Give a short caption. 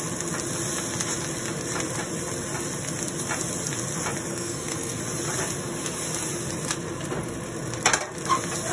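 Fried rice being stir-fried in a wok: a spatula scraping and turning the rice against the pan with a light sizzle over a steady hum.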